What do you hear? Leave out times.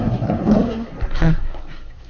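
Puppies playing with air-filled balloons on a hard floor: balloons bumping and rubbing, with scattered sharp taps.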